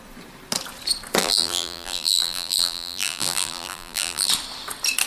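Table tennis rally: the ball clicking sharply off the players' bats and the table in a quick back-and-forth, a hit about every half second to second.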